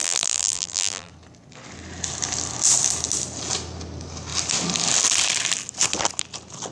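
Crunchy slime being squeezed and worked in the hands close to the microphone, crackling and popping in about four bursts, loudest at the start.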